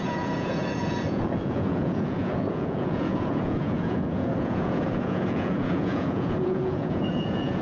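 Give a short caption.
Empty covered cement hopper cars of a freight train rolling past on the track, with steady wheel-on-rail noise.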